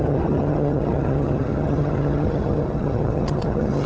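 Steady road and engine rumble of a car driving, heard from inside the cabin, with two quick clicks close together near the end.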